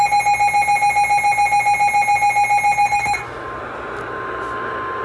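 Midland NOAA weather alert radio sounding its rapid pulsing alarm beep, about seven beeps a second, for a severe thunderstorm warning. About three and a half seconds in the beeping stops and the radio's speaker opens on static hiss, with a faint steady tone: the broadcast's weather-radio warning alarm tone.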